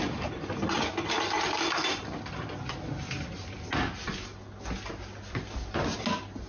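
Kitchen clatter of dishes, pots and utensils being handled: a busy couple of seconds at the start, then a few separate sharp clinks and knocks, the last ones as a slotted spoon stirs a steel pot on the stove.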